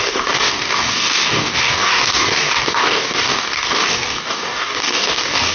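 Clear plastic wrapping of a trading-card multipack crinkling and crackling without a break as it is pulled open by hand.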